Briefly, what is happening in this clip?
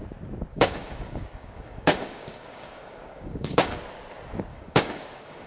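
Lesli 'Tatjana' (Soviet Shooters) 30-shot, 30 mm consumer firework cake firing.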